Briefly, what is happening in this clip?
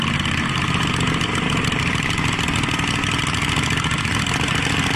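Racing lawn mower engines running hard during a dirt-track race, heard up close from the driver's seat.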